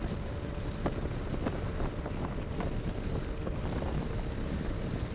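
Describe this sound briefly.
Loud, steady wind rushing over the microphone of a Yamaha NMAX 155 scooter held at full throttle, with the engine's steady drone underneath. The scooter has topped out at its maximum speed, held back by a strong wind.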